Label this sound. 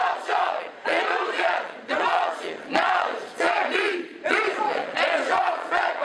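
chanting crowd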